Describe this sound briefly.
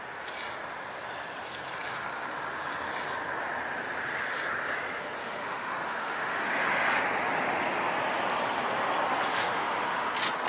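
Steel putty knife scraping wet hydraulic cement.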